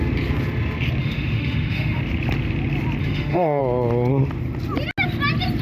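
A steady low rumble throughout, with a man's drawn-out vocal call about three and a half seconds in and a child's high-pitched squeals near the end.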